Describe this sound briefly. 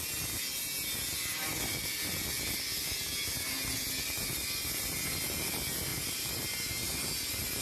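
Stick (arc) welding.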